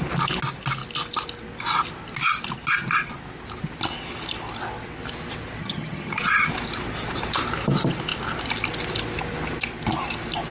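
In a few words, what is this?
spoon and bowl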